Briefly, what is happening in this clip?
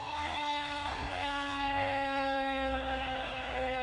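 Fire engine siren winding down in one long, slowly falling wail, with a low rumble beneath it. The steady coasting drop in pitch is typical of a mechanical siren spinning down.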